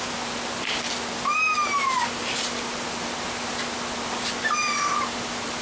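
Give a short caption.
Kitten mewing.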